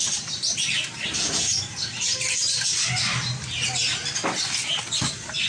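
Small birds chirping repeatedly in the background, with two sharp clicks near the end.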